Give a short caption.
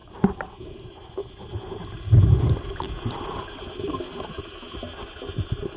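Underwater water sounds heard through a dive camera's housing: water gurgling and rushing, with irregular knocks and thumps as a diver handles a speared bluefin tuna, over a steady hum.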